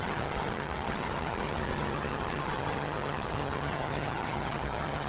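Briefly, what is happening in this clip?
Steady rushing wind noise on the camera microphone.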